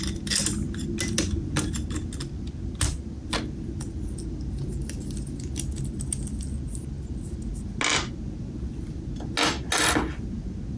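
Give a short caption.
Plastic keycaps clicking as they are pulled off a mechanical keyboard's Cherry MX-style switches with a wire keycap puller and handled.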